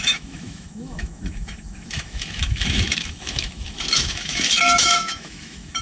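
Camping gear being handled and unloaded at an SUV's open tailgate: scattered clatter, clicks and rustling, with a sharp knock about three and a half seconds in and a short squeak just after.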